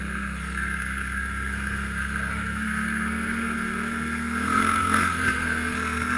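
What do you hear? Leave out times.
ATV engine running under way on a snowy trail.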